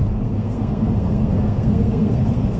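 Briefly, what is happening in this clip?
Car driving at expressway speed: a steady low rumble of tyre and engine noise.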